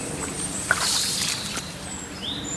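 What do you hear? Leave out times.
Riverside ambience: a steady rush of flowing river water.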